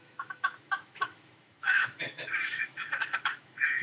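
Laughter heard over a telephone line, in short rapid bursts that grow into a longer run of laughing about halfway through.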